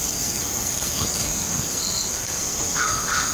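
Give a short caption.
Steady high-pitched drone of summer insects.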